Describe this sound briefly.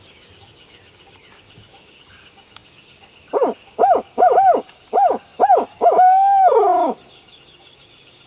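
Barred owl 'who-cooks-for-you' hoot given as a turkey hunter's locator call, to make a gobbler answer: about seven short rising-and-falling hoots.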